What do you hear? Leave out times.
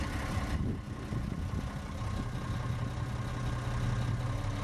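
Mack E7 12-litre inline-six diesel of a 1998 Mack RD688SX dump truck running steadily while the hydraulic hoist raises the steel dump bed.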